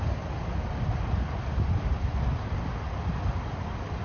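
Low, uneven rumble of wind buffeting the microphone, with a vehicle running underneath.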